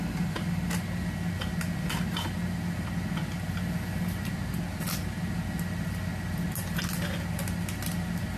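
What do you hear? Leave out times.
Clear packing tape being handled and pulled from its roll: scattered sharp clicks and crackles.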